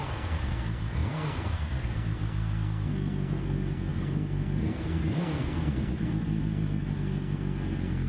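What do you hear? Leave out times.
A 2021 BMW S1000R's inline four-cylinder engine runs on a paddock stand and is revved several times, its pitch rising and falling between blips.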